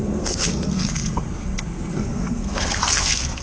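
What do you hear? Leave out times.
Lake water sloshing and splashing against the hull of a Sea-Doo FishPro personal watercraft in a few short bursts, over a steady low rumble.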